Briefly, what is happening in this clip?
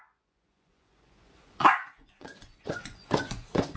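A miniature pinscher barking at a closed door in quick bursts of two or three barks.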